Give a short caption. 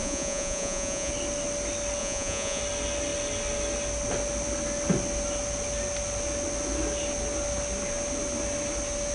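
Steady electrical hum: a constant mid-pitched tone with a fainter high whine above it over a low rumble, broken by a few faint soft clicks.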